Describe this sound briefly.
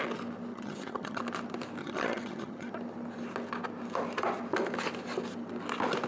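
Cardboard box's perforated tear strip being ripped open by hand: a run of small irregular tearing crackles and clicks.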